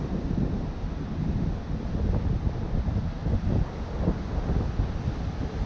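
Wind buffeting the camera microphone on an open beach, a gusting low rumble that rises and falls throughout.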